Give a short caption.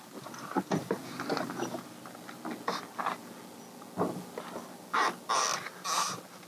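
Irregular rustling, clicks and knocks of someone handling gear and moving about at an open truck cab.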